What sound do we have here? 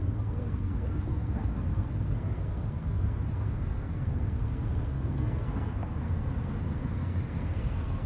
Soundscapes > Urban
City street with traffic and people passing by, traffic lights beep and people talking.
people, town, street, traffic